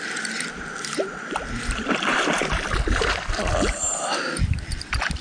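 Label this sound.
fishing reel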